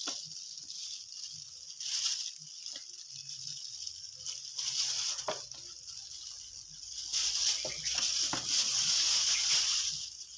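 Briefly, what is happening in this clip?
Water splashing in a plastic tub in irregular bursts as live Asian swamp eels are grabbed by hand and lifted out.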